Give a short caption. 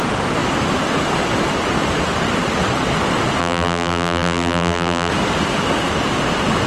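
Mountain stream water rushing steadily, with a thin, steady high tone above it.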